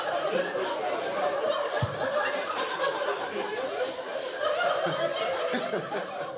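Audience laughing at a comedy punchline, many people at once, slowly dying down toward the end.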